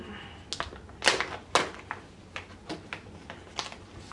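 Plastic dog-treat pouch crinkling and crackling as it is handled and pulled open by hand: a run of irregular sharp crackles, loudest a little over a second in.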